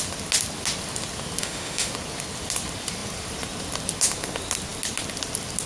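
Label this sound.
campfire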